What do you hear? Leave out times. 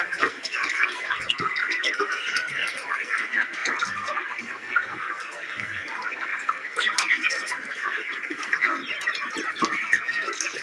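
A large flock of white broiler chickens calling: a dense, steady chatter of many overlapping high peeps and clucks.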